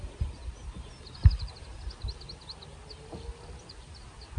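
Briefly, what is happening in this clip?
Wind buffeting the microphone in gusts, with faint rapid high bird chirps.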